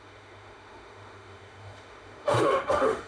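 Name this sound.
cough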